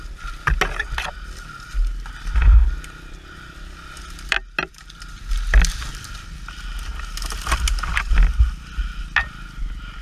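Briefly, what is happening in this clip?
Trail motorcycle ridden slowly over a rough forest trail: a steady low rumble with a constant thin hum, broken by many sharp knocks and scrapes as branches hit and brush past the bike and rider.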